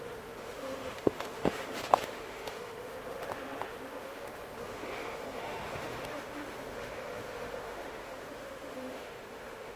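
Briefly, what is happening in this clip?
Honeybee swarm buzzing steadily as it gathers around its caged queen, with a few sharp clicks and knocks scattered through.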